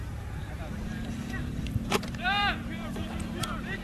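Sounds from a soccer field: a single sharp smack about two seconds in, then a loud, high-pitched shout from the field, over a steady low hum.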